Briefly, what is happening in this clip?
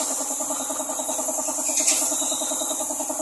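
Air-fed paint spray gun hissing steadily as it sprays red paint onto a car body, with a few brief louder bursts of air, over the steady pulsing hum of the air compressor that feeds it.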